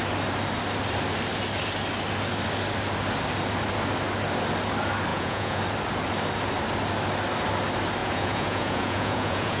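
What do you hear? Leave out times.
Steady high-pressure hiss of a water jet cutting machine at work, over a steady low hum of machinery.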